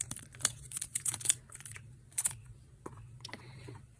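Scattered light clicks, taps and rustles of hands handling a makeup brush and a plasticky cosmetic pouch, busiest in the first two and a half seconds and then thinning out.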